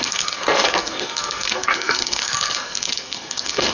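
Whole spices (cumin, fennel, cinnamon and cloves) sizzling and crackling in hot oil in a clay pot, with many irregular sharp pops: the spices being tempered at the start of a gravy.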